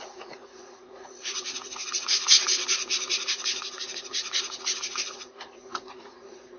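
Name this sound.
lens cleaning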